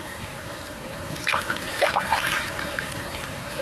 Freixiosa, Portugal
Freixiosa, Miranda do Douro, Portugal. Mapa Sonoro do Rio Douro Douro River Sound Map
19 February 2014, ~08:00